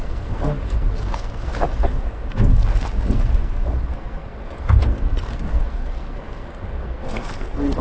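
Rowing boat under oars on a river: a constant low rumble of water and wind on the camera microphone, with scattered knocks and clicks from the boat and oars, and a few short bits of muffled voice.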